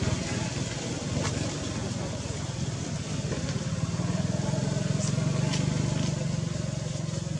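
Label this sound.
engine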